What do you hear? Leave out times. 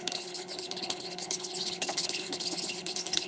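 A metal spoon scraping and clicking against a ceramic bowl as white glue and baking soda are stirred together, in quick irregular strokes, over a steady low hum.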